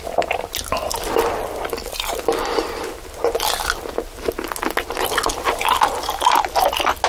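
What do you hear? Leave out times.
A person eating snakehead fish and fresh vegetables by hand, with close, irregular chewing, biting and crunching.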